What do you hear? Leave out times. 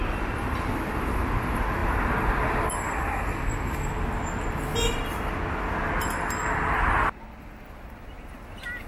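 Busy city road traffic: a steady rumble of passing vehicles with several short car horn toots.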